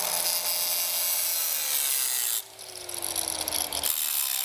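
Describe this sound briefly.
Electric angle grinder spinning up and grinding into the weld on a steel pipe, its motor pitch sinking slowly as the disc bears into the metal.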